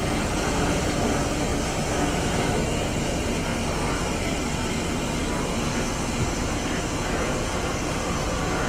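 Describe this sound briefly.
HO-scale brass F7 diesel model's electric motor and gearing running quietly as it rolls along the track, a low steady hum and hiss with a few faint clicks in the later part.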